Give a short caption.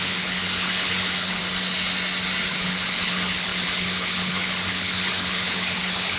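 CNC plasma cutting torch cutting steel plate: the arc and its air jet make a loud, steady hiss, with a steady low hum underneath.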